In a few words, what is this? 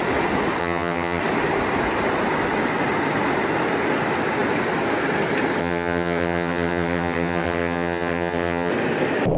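river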